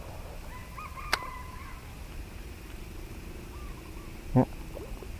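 A fishing rod with a spinning reel being cast: a sharp click about a second in, and a short low thump a little before the end, which is the loudest sound. Faint short bird calls come in between.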